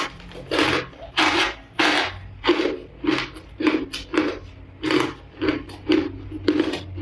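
Crushed ice being chewed close to the microphone: a steady run of loud crunches, about two a second.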